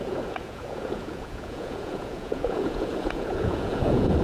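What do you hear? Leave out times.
Small waves lapping and washing up on a sandy shore.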